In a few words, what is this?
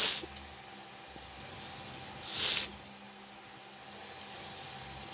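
hiss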